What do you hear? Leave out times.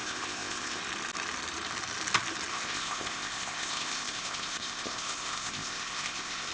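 Sardines in chili-tomato sambal sizzling in a non-stick frying pan while being stirred with a spatula, with a few sharp knocks of the spatula against the pan.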